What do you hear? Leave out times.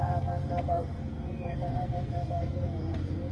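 A steady low mechanical drone, such as ship engines or generators running in a harbour, with faint distant voices drifting over it and a few light clicks.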